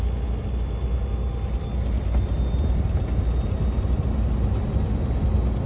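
Steady low rumble of a semi-truck's engine and tyres on the highway, heard from inside the cab.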